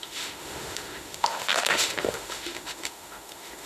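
Short burst of crinkling and crackling from a plastic water bottle being handled, loudest about two seconds in, with a few faint clicks around it.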